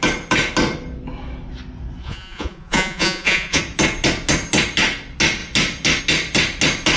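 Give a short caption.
Hammer tapping a brake pad retaining pin back through a front brake caliper against the new pad spring, until the pin goes through.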